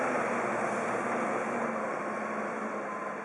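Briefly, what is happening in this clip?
Clark C45 diesel forklift engine running loud and steady.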